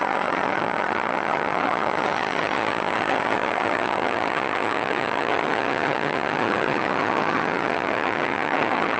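A tram rolling along its street tracks and passing close below, together with passing road traffic. A steady rushing noise grows louder over the first half and then holds.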